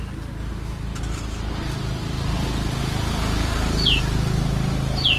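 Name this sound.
bird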